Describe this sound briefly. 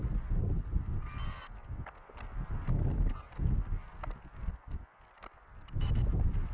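Wind buffeting the microphone in uneven gusts, with scattered knocks and clicks from hand work at a wooden bench.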